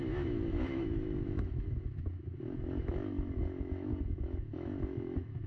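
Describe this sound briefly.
Race ATV engine running hard.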